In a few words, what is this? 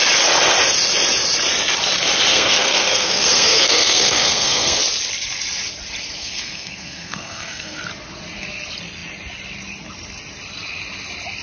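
water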